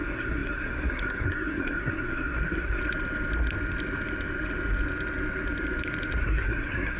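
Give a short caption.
Muffled underwater sound through a camera housing: a low rumble with irregular dull thumps and faint clicks, under a steady high whine.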